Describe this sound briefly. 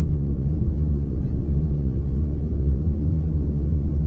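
Steady low roar of an Airbus A330's cabin during the climb after takeoff: engine and airflow noise heard from inside the cabin at a window seat behind the wing.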